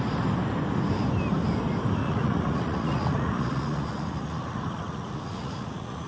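Wind blowing across the microphone in open air: an even low hiss that swells and eases a little, with no engine or voice standing out.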